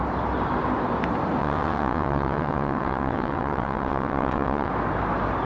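Steady outdoor background rumble and hiss, with a single faint tap about a second in: a great spotted woodpecker's bill striking a cobnut wedged in tree bark.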